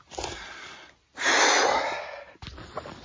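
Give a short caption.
A hiker breathing close to the microphone.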